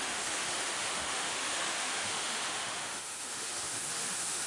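Heavy rain pouring down: a loud, steady hiss of the downpour, easing slightly for a moment about three seconds in.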